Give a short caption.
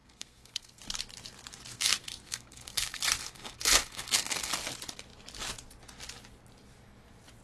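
Foil wrapper of a 2019 Panini Chronicles Baseball pack being torn open and crinkled by hand.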